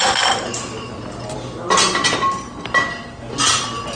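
Metal barbell and weight plates clanking, four sharp clinks about a second apart, the first the loudest, some with a brief metallic ring.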